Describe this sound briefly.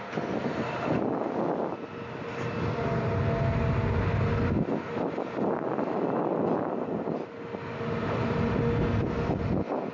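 Hitachi Zaxis 200 excavator working: its diesel engine runs under load with a steady hydraulic whine, rising and falling as the arm moves. The bucket scrapes and knocks repeatedly as it digs soil and loads it into a dump truck bed.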